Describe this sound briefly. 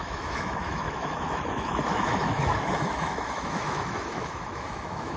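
Sea water rushing and splashing along the hull of a sailing yacht under way, with wind buffeting the microphone.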